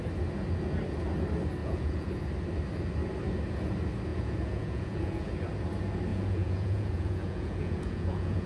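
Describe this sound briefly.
Walt Disney World monorail running, heard from inside the car.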